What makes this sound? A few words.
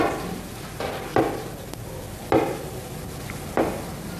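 desk tapping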